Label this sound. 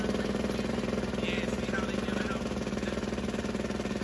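motorcycle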